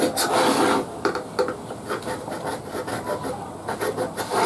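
Marking tool drawing lines across a wooden board against a square to find its centre: short scratching strokes and small taps, with longer strokes about half a second in and near the end.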